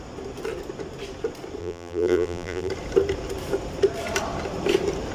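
Irregular small clicks, taps and rattles of hands working on a fuel pump module, handling its plastic bracket, wires and pump body.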